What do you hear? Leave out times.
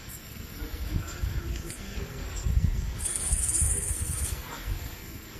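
Outdoor ambience.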